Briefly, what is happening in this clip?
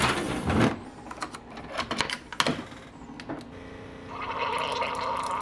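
Plastic clicks and knocks of a K-cup coffee pod being handled and loaded into a single-serve pod coffee brewer.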